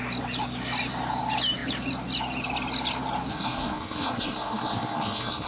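Outdoor animal chorus heard through a webcam microphone: many short high chirps and quick whistles from small birds and frogs, with a steady high pulsing tone, over a constant low electrical hum and hiss.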